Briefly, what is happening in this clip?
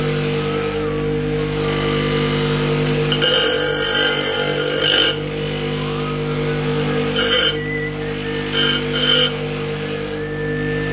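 Bench grinder motor running steadily, with a steel piston pin pressed against the spinning wheel in three short grinding passes, each a harsh rasp.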